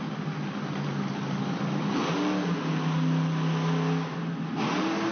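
Monster truck engine revving as the truck drives, loud and steady, its pitch stepping up about two seconds in and rising again near the end.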